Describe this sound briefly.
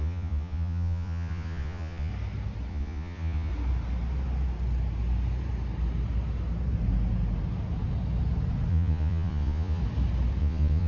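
Road traffic on a town street: a vehicle running past with a steady low rumble and tyre noise.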